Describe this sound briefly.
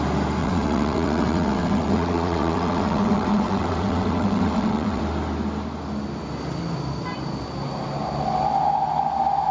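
Old Mercedes-Benz truck's diesel engine labouring steadily up a steep grade under a heavy load.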